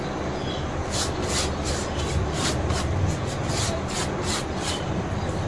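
Fresh taro (arbi) leaves rustling and crackling as they are handled and lifted from a pile: a quick run of about a dozen crisp rustles, starting about a second in and lasting some four seconds.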